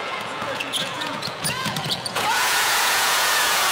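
Basketball being dribbled on a hardwood gym floor, with players' voices around it. About two and a half seconds in, a loud, dense crowd-like wash takes over.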